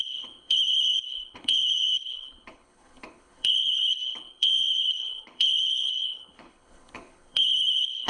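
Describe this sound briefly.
Wheelock Exceeder horn strobe sounding a fire alarm evacuation signal on its code-3 temporal tone: three high beeps, a pause.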